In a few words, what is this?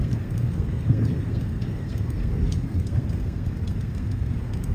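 thunderstorm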